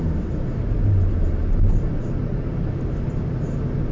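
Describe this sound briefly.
Scania DC9 five-cylinder 230 hp diesel engine of a Scania K230IB coach running under way.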